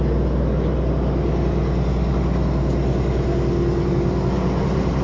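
Large engine running steadily, a low even hum with no change in speed.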